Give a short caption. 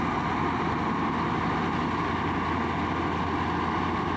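A sugarcane harvester and a cane truck run side by side as the harvester cuts and loads cane.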